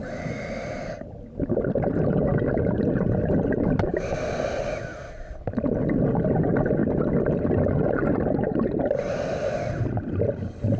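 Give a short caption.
Scuba diver breathing through a regulator underwater: a short hiss on each inhale.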